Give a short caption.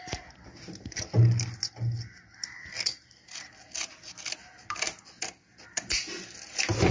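Kitchen scissors scraping the scales and snipping the fins of a small pearl spot fish over a steel sink, in a string of quick, irregular clicks and scrapes.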